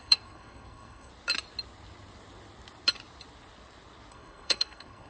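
A spoon clinking against a bowl and skillet as heaping spoonfuls of flour are scooped into the pan for a roux: a handful of short, sharp clinks spaced irregularly, a second or more apart.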